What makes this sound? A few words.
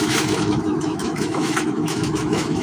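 plastic packets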